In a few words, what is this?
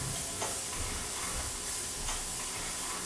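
hiss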